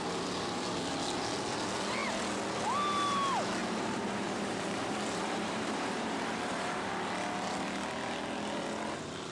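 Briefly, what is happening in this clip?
Several dirt-track stock car engines running loud and steady as the cars race.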